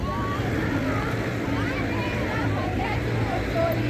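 Indistinct voices talking over a steady low rumble.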